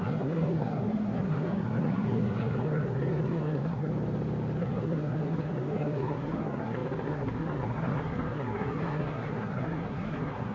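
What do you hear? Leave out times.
Steady drone of a formation of CH-47 Chinook tandem-rotor helicopters in flight, with heavy rotor and turbine noise.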